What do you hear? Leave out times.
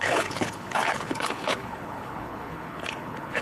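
Cloth rustling and scuffing as a cotton T-shirt is pulled on over other clothes.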